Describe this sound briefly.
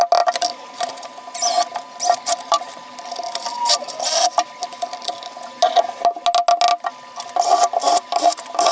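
Handling noise from a cast gearbox housing and a sheet of gasket paper on a cardboard-covered bench: irregular clicks, taps and scraping.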